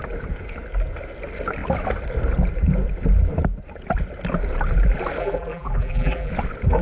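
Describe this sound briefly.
Sea water rushing and gurgling against a camera held just below the surface, with irregular splashes and a strong low rumble.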